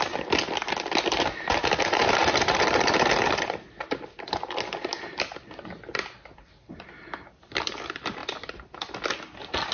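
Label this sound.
plastic bag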